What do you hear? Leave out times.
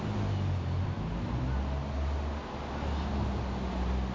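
Steady low rumble of road traffic, with a vehicle engine running close by.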